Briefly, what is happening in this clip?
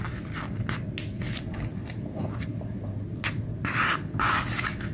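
Pages of a paperback book being turned and handled: faint paper rustles and small ticks.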